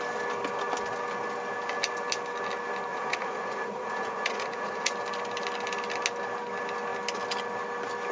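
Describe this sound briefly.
Hammer and pry bar knocking and scraping at a wooden door casing as the trim is worked loose.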